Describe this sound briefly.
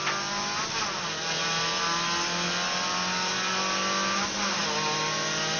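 Suzuki Swift race car's four-cylinder engine heard from inside the cabin, revving hard under full throttle. Its pitch climbs in each gear and drops back at each shift.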